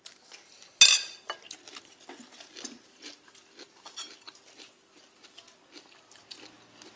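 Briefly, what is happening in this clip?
Metal spoon clinking and scraping against a ceramic plate of rice in scattered small clicks.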